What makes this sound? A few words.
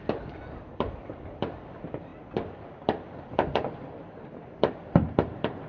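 fireworks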